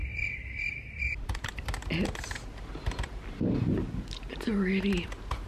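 A chirping like crickets, a pulsing high tone, for about the first second and a half. Then a run of small sharp clicks, with a few short hummed vocal sounds.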